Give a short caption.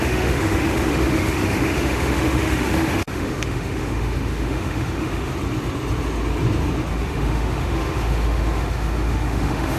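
Heavy diesel truck engine idling steadily, a deep, continuous low hum.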